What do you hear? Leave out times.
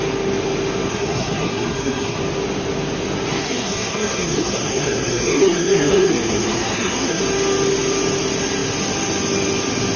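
PMSK PE-668J-SU woodworking machine running, a steady industrial hum with one constant mid-low tone over an airy hiss of motors and air handling.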